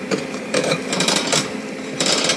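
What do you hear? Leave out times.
A metal wire cooling rack clicking and tapping as a baked loaf cake is turned over and set back down on it, with soft rustling of the crust against the wires.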